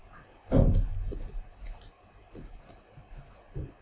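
Typing on a computer keyboard: a run of separate keystroke clicks, the strongest about a second in.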